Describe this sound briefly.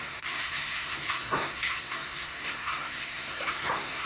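A sheet of paper rustling and crackling as it is waved and shaken, with several sharp snaps of the paper over a steady hiss.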